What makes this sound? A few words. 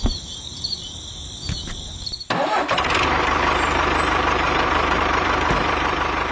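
tractor engine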